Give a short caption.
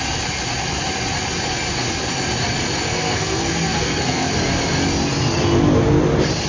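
Milwaukee M12 BS 12-volt cordless compact band saw with an 18 TPI blade cutting through 40 x 40 mm hollow square steel tube with a 2 mm wall.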